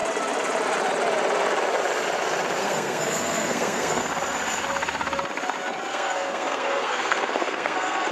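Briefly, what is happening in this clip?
JGSDF UH-60JA Black Hawk helicopter flying overhead, its rotor and turbine noise steady.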